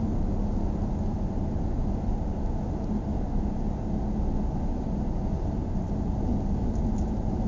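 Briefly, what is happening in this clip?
Steady low rumble of a car driving slowly in town traffic: engine and road noise from the filming vehicle.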